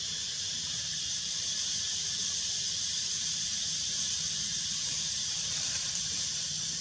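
Steady high-pitched drone of forest insects, unbroken, over a low hum, with one short click near the end.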